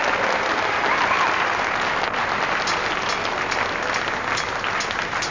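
Audience applauding, the dense applause thinning to more scattered separate claps over the last few seconds.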